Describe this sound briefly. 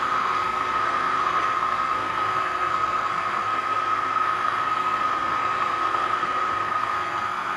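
Genuine Buddy 125 scooter's single-cylinder four-stroke engine running steadily at cruising speed over a steady hiss of wind and road.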